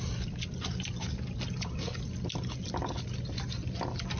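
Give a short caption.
People eating: chewing, with chopsticks clicking and scraping against ceramic bowls in many short sharp taps, over a steady low rumble.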